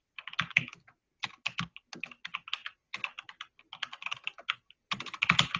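Typing on a computer keyboard: a quick run of keystrokes starting about half a second in, with a dense flurry near the end.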